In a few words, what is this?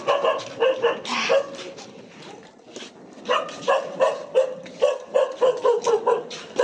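dog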